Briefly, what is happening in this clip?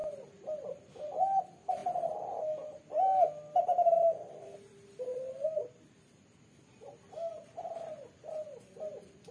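Female spotted dove (derkuku) cooing in three bouts, each a run of short coos ending in a longer drawn-out note: the multi-note "kuk 3" call that keepers prize.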